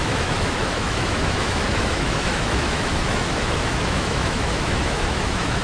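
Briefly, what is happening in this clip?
Large waterfall's water crashing into its plunge pool: a loud, steady, unbroken rush of water.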